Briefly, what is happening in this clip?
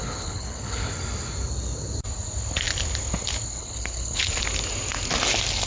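Insects trilling steadily at a high pitch.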